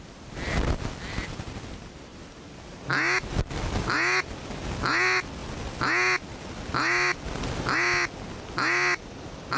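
Live decoy duck quacking: after a few faint quacks, a run of about eight loud quacks at roughly one a second. Strong wind gusts on the microphone, loudest about half a second in.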